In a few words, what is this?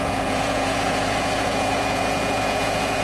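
skid steer engine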